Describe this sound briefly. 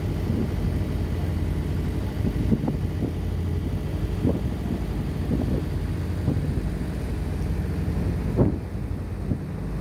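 Ship's engine running steadily under way: a low, even drone, with a few short louder sounds on top.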